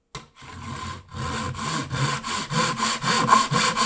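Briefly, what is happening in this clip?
A wooden tool handle sanded by hand with a sanding sponge.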